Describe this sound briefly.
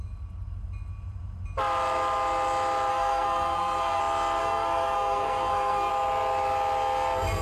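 CSX diesel freight locomotive sounding its air horn.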